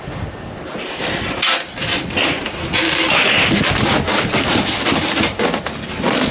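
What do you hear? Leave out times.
A foil-faced foam insulation sheet being worked into a window frame: irregular rubbing, scraping and crackling of the foam against the frame.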